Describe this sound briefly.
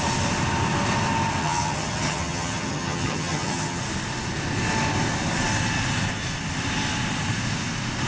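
Airbus A321neo turbofan engines at takeoff thrust as the jet accelerates along the runway: a loud rushing jet noise with a high engine whine.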